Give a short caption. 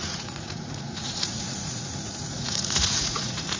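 Cubes of marbled beef and vegetables sizzling on a small ridged grill pan, an even crackling hiss with a few light clicks.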